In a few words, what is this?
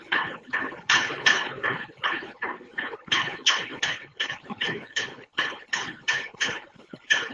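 knocking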